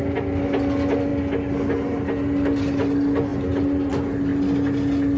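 Steady hum of a tuna purse seiner's deck machinery, with irregular knocks and clatter over it.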